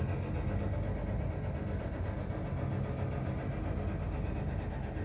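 Sand dredger's engine and slurry pump running steadily with a low drone, over a steady rushing as the pump discharges sand and water through its pipe into a hopper barge's hold.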